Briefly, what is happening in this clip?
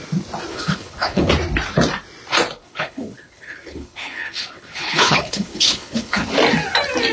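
Great horned owlets giving raspy hissing calls.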